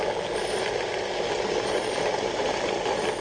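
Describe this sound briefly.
Prolex electric mini food chopper.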